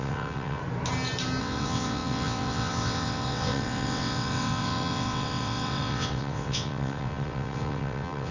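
Child's battery-powered electric toothbrush buzzing at a steady pitch while brushing teeth. It switches on about half a second in and stops about five seconds later.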